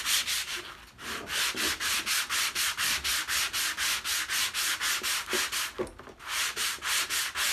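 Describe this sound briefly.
Sandpaper on a hand sanding block rubbing over cured body filler on a truck dash pad, in quick, even back-and-forth strokes. It stops briefly a few times.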